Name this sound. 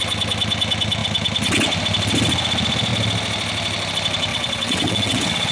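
motorcycle engine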